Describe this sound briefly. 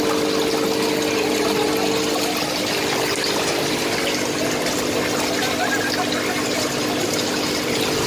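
Water trickling and pouring steadily into a fish-spa tank, the sound of the tank's water circulation, with a steady hum running under it.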